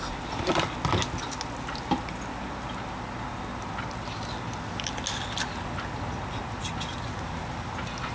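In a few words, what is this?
shells and fork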